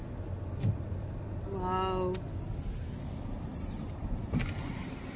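Cabin noise of a car driving on a wet road: a steady tyre and engine rumble, with two light knocks about a second and four and a half seconds in.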